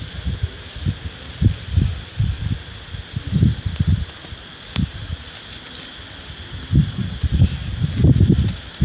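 Crickets chirping steadily in the background, under irregular low bumps and rumbles on the microphone that are loudest near the end.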